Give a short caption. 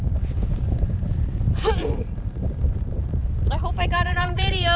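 Steady low wind rumble on the microphone of a camera riding a parasail tow bar in flight. Short bursts of high voices cut in over it.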